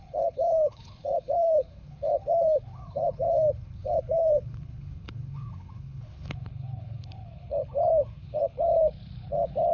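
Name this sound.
spotted dove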